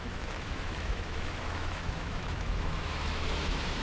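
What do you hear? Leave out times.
Street traffic on wet road: a steady hiss with a low rumble, and two cars passing with tyres hissing on the wet asphalt.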